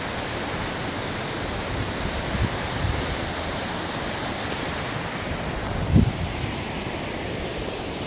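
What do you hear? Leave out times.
Steady rush of a mountain stream tumbling down a rocky cascade. A few low thumps break through.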